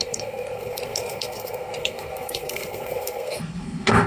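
Light clicking and ticking of a screwdriver loosening a terminal screw on a small plastic junction box, over a faint steady hum that stops a little before the end. About four seconds in comes one sharp knock as the screwdriver is set down on the side table.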